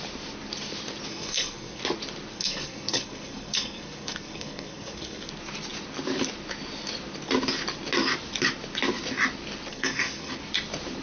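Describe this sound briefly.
Irregular clusters of short clicks and smacks from people eating at a table, mouth and utensil sounds.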